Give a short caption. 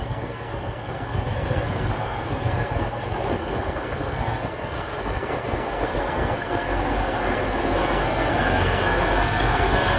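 East Midlands Railway Intercity diesel multiple unit running past at low speed, its underfloor diesel engines giving a steady low rumble with wheel-on-rail noise.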